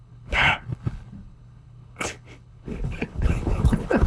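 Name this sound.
dog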